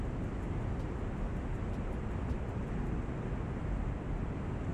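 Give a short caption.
Steady rumble of wind on the microphone over fast-flowing canal water, heaviest in the low end.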